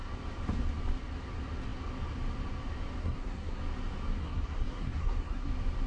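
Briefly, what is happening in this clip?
Cabin noise inside a Jaguar I-Pace electric car on the move: a steady low rumble of road and tyre noise with a faint steady hum above it, and no engine note.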